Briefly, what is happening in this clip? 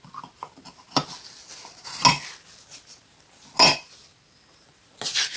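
Wooden box frame and its glass pane being handled and set down on a craft mat: a scattering of short knocks and clinks.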